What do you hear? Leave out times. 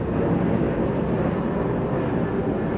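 Jet engines of a Japan Airlines Boeing 767 passing overhead on approach with its landing gear down: a steady, low noise that holds at an even level.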